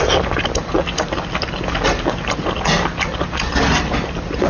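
A person chewing a mouthful of sea snail meat close to a clip-on microphone: an irregular run of short clicks and smacks, several a second.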